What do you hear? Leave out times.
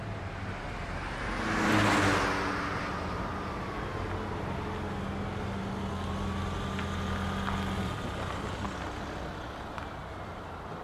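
A car passing by.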